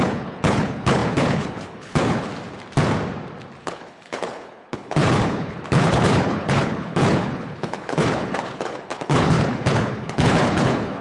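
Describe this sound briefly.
Mascletà firecrackers going off in a dense, nearly continuous barrage of loud bangs, with a few short lulls.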